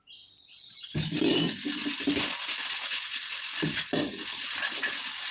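A brass pot being scrubbed by hand with a scrub pad and Pitambari polishing powder: steady rubbing that starts about half a second in, with a few light knocks of the pot.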